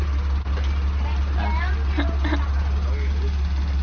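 Open-sided parking-lot tram in motion: a steady low drone from the moving tram, with faint voices of riders in the background.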